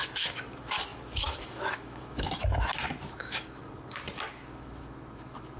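Scratchy rubbing and crackling as a foam flying wing is turned and slid across a cutting mat. About four seconds in, two sharp clicks of metal tools follow as hemostat forceps are picked up, then only faint handling.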